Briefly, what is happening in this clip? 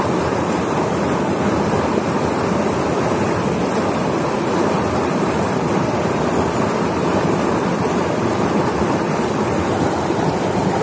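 Stream water rushing over rocks in a steady, even rush that never changes in loudness.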